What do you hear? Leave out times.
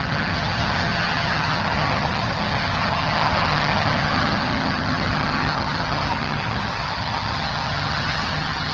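Motor vehicle traffic passing on a road.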